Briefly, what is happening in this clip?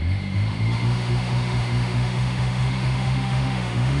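Motor vehicle engine running.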